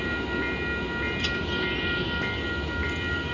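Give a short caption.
Grade-crossing warning bells ringing.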